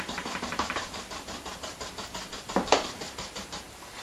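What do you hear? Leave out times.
Finely ground whole-wheat flour sprinkling from a paper bag into a plastic mixing bowl.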